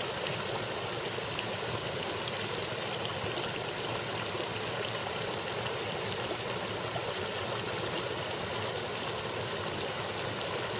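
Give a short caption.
Partly frozen brook babbling steadily over rocks between shelves of ice and snow.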